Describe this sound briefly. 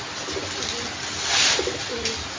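A dove cooing faintly, with a few soft rustling noises.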